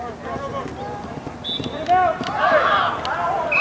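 Distant shouting from football players and coaches across an open field, many voices overlapping and swelling in the second half. Scattered sharp claps, and a short high steady tone near the end.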